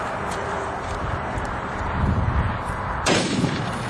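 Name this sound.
rifle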